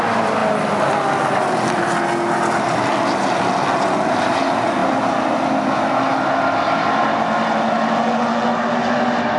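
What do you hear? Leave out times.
A pack of classic touring cars, mostly V8 muscle cars, racing past together: many engines running at once in a loud, steady drone, their pitches sliding up and down as the cars pass and change speed.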